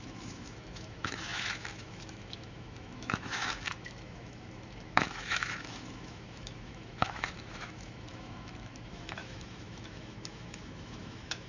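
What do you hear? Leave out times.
Soup being ladled and served into a ceramic bowl: liquid dripping and splashing, with light clinks of the ladle against the bowl.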